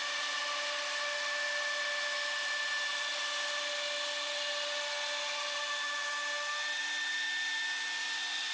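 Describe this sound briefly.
CNC router's electric spindle running with a steady whine over a continuous hiss as the bit routes a curved groove into a wooden cabinet door panel.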